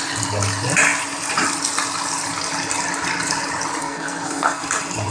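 Oyster mushrooms, onion and capsicum frying in a non-stick pan with a steady sizzle, while a metal spoon stirs them, scraping and knocking against the pan a few times.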